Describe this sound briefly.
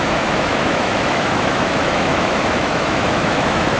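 A wide waterfall pouring in a full curtain onto a rocky riverbed: a constant, even rush of falling water with no change in level.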